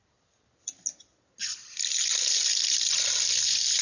Hose water flowing. This sound could be used for manything from the sound of a garden hose to a stream.
field-recording, hose, ripple, splash, stream, water